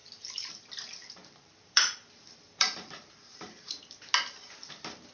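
Water poured into an aluminium pot of beef frying in ghee, then a wooden spoon stirring the meat and knocking sharply against the pot's side several times.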